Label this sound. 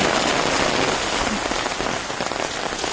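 rain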